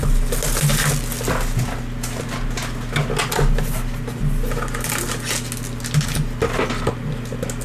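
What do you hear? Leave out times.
Handling of a cardboard trading-card hobby box being opened and a foil card pack picked up: scattered sharp clicks and short crinkles of cardboard and foil, over a steady low hum.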